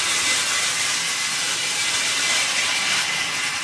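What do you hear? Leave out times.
Post-war Hornby tinplate clockwork locomotive being wound up.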